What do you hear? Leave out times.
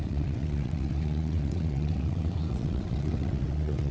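Many motorcycles, mostly big cruiser and touring bikes, riding past in a long column.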